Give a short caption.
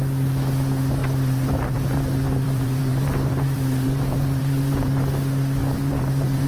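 Motorboat engine running steadily at towing speed, a constant low drone, mixed with wind buffeting the microphone and the rush of the churning wake.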